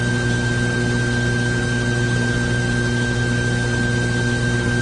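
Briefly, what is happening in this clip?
Steady electrical mains hum with a faint high whine and hiss, unchanging throughout, with no other sound.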